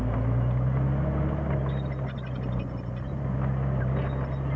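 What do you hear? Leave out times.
Centurion tank's Rolls-Royce Meteor V12 petrol engine pulling the tank away along a gravel track, its engine note climbing slowly and steadily as the tank accelerates.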